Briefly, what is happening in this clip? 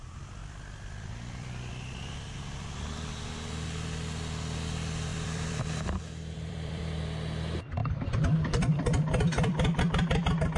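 Vintage tractor engine running steadily and growing louder.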